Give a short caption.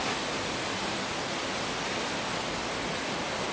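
Heavy rain falling in a steady, even hiss.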